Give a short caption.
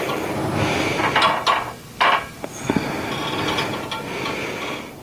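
Merrithew V2 Max Plus Pilates reformer's sprung carriage rolling on its rails as the legs in the straps lower and lift.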